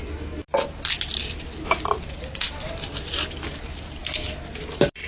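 Garlic being peeled with a small knife: the papery skins crackle and tear, with scattered sharp clicks of the blade. It starts about half a second in and stops abruptly near the end.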